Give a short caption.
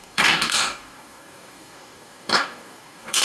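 Glass marbles running through a wooden gravity marble toy.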